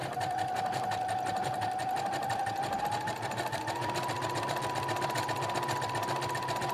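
Brother CS5055PRW computerized sewing machine running continuously while it sews stitch pattern number 8, with the needle's rapid tapping throughout. Its motor whine steps up in pitch about halfway through.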